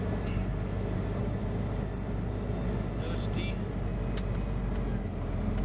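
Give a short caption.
Semi truck's diesel engine running at low speed, heard from inside the cab as a steady low rumble while the truck creeps and turns through a yard.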